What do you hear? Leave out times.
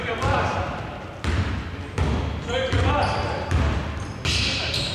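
A basketball bouncing on a hardwood court, with sneakers squeaking and players calling out, all echoing in a large, mostly empty arena.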